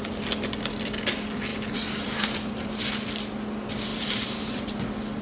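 Thin protective sheet being peeled off a laptop screen and handled: a run of irregular soft crackles and rustles for about five seconds, over a steady low hum.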